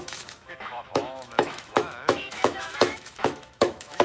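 A small wooden mallet knocking repeatedly on the hard chocolate shell of a giant smash cupcake, about two to three sharp knocks a second. The shell holds and does not break. A man's voice sounds between the knocks.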